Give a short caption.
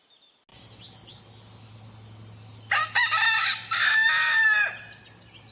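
A run of animal sounds.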